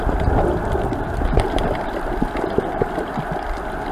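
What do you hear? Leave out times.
Underwater sound picked up through a snorkeler's camera.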